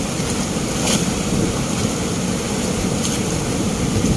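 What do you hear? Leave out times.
Turbulent water rushing out through the open sluice gates of a river barrage, a steady, deep rush, with wind buffeting the microphone.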